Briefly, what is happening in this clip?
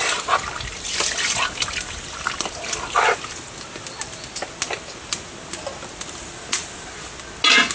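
Metal ladle stirring and knocking against a large metal cooking pot of soup.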